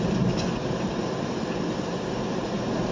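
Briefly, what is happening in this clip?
Steady road and engine noise heard from inside a moving car's cabin: a continuous low drone with tyre noise that holds level.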